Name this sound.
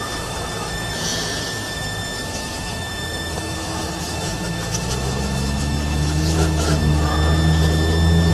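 hum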